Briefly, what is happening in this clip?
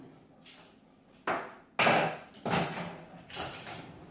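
Cutlery being put away into a kitchen drawer's tray: a series of sharp metallic clinks and knocks, about six in all.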